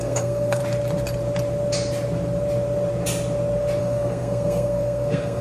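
Soft handling noises as a padlock key and a leather zip pouch are held and moved in the hands, a few brief rustles over a steady hum.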